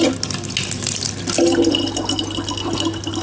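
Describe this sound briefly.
Stainless-steel pet bowls clattering and scraping on a wooden floor as a cat knocks them about, in a run of irregular metallic clanks.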